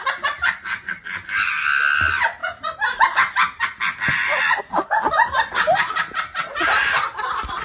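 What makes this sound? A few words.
laughter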